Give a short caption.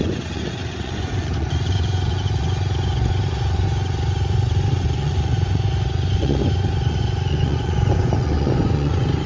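A small motorcycle engine runs at a fairly steady speed, with a few short knocks here and there.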